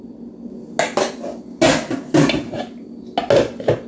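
Irregular knocks and clatter of things being handled and set down, about seven in all, the loudest about three and a half seconds in.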